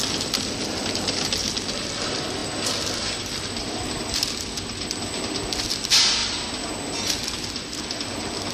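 Horizontal flow-wrapping (pillow packing) machine running: a steady mechanical whirr and hiss with sharp clicks about once a second, the loudest about six seconds in.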